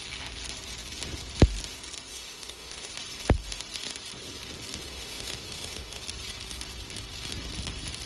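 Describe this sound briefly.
Stick-welding (SMAW) arc from a 1/8-inch 7018 electrode at about 108 amps, running vertical-up on a test plate.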